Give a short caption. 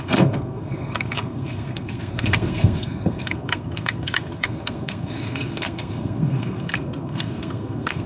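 Sharp clunks and light clicks inside a Toyota Prius v's cabin as a newly fitted master window switch is tried out.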